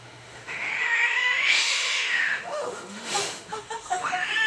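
Domestic cat yowling angrily while held for handling: a long, drawn-out yowl starting about a second in that breaks into a harsh, noisy sound, then another yowl rising near the end. The cat is upset and protesting at being restrained and examined.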